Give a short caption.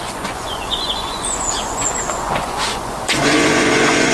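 BigBoi WashR pressure washer running, a steady motor-and-pump hum with the hiss of water spraying onto a car roof.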